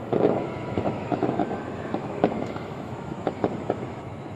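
Fireworks going off: a dense burst of crackling pops about half a second in, followed by irregular single sharp bangs.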